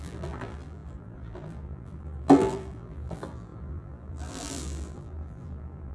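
A metal cake pan set down on a granite countertop with one sharp, briefly ringing clack about two and a half seconds in, followed by a lighter click and a short soft swish.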